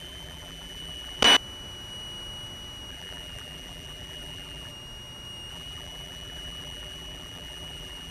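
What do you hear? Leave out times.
A steady high-pitched tone with overtones, sinking slowly in pitch, heard in a light aircraft's cockpit audio.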